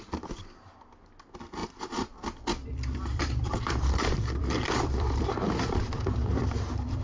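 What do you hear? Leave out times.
Cardboard case being handled and opened: scraping and scratching on cardboard.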